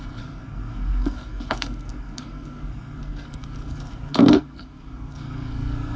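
Small clicks and rustles of thin wires and hand pliers being handled, with one sharp snap near four and a half seconds in as wire-stripping pliers cut or strip a wire's insulation. A steady low hum runs underneath.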